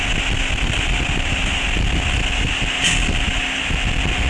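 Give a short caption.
Steady mechanical running noise of an automatic through-hole component insertion machine, with a heavy low rumble and a faint steady hum.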